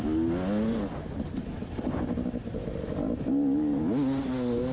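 Dirt bike engine heard from on the bike, revving up and falling back again and again as the rider accelerates and backs off over the rough track. A quick sharp rise and fall in pitch comes about three seconds in, then it holds high revs.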